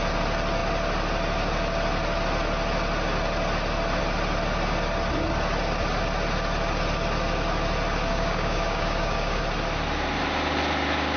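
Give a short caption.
Wood-Mizer LT40 Wide portable bandsaw mill running steadily, its engine driving the band blade through a walnut log.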